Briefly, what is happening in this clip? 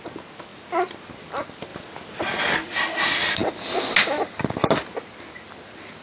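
Four-day-old border collie puppies giving short squeaks and whimpers now and then.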